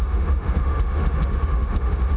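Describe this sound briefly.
Steady wind buffeting on the camera microphone from riding in the rain, a heavy low rumble that never lets up, with a faint steady hum underneath.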